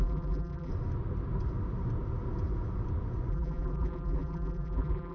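Car driving on an expressway, a steady low rumble of engine and road noise.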